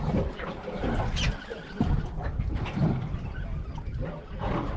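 Wind buffeting the microphone in a steady low rumble, with water washing against a small boat's hull and a few faint knocks.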